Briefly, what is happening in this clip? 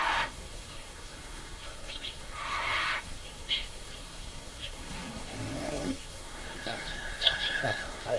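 Farm animals calling.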